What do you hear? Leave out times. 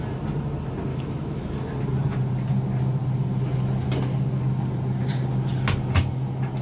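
Hoover washer-dryer tumble-drying a load.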